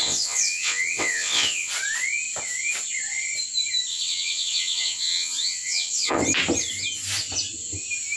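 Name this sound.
pool balls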